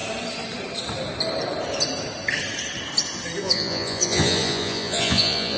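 Basketballs bouncing on a hardwood court in a large gym hall, with short high-pitched sneaker squeaks and players' voices. The hits come about every half second, with two heavier thuds near the end.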